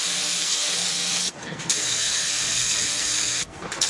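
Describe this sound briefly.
AC TIG welding arc on aluminum sheet, a steady buzzing hiss.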